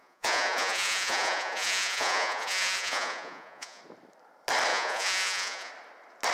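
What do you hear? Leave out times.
Phantom Rain of Fire 16-shot, 200-gram firework cake firing.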